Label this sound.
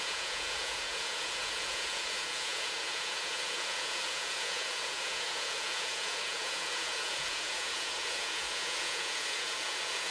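firework fountain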